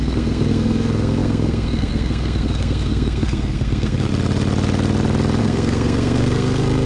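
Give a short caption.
Ducati Monster 1100 EVO's air-cooled L-twin engine through a Competition Werkes GP slip-on exhaust, running loud and steady as the bike is ridden. Its note rises and falls several times with the throttle.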